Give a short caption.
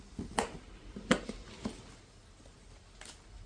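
Packaging being handled.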